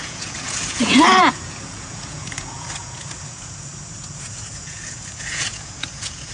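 Two macaque calls: a short one at the very start, then a longer one about half a second in that rises and falls in pitch.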